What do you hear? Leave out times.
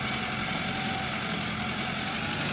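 JCB 3DX backhoe loader's diesel engine running with a deep, steady drone.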